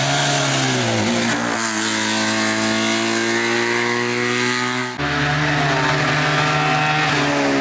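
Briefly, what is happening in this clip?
Tuned Fiat 500 hillclimb racing car's engine revving hard, its pitch climbing through the gears and dropping back on the lift-off and braking for the bends.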